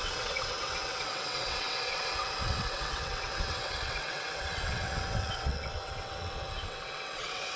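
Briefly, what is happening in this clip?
Small electric motors of a 1/14-scale RC excavator whining steadily as it works, the pitch and loudness jumping abruptly several times.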